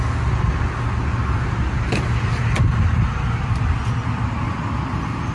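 Driver's door of a Range Rover Velar being opened: two sharp clicks, a little over two and nearly three seconds in, over a steady low rumble.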